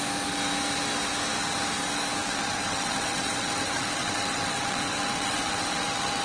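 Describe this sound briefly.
Three-layer blown film extrusion line running at production speed: a steady machine hum with several held tones over a constant rush of air.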